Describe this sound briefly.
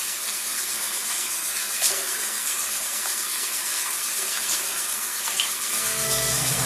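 Bathroom sink tap turned on and running, water splashing as hands wash in the stream for ablution (wudu) before prayer. The water starts suddenly and runs steadily.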